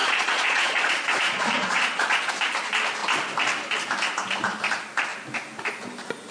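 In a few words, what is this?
applause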